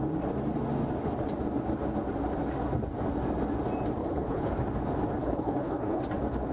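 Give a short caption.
Patrol car's engine, tyres and wind heard from inside the cabin at highway speed.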